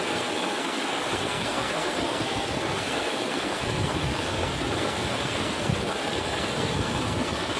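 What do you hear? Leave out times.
Water gushing steadily out of a large irrigation hose and splashing onto the soil.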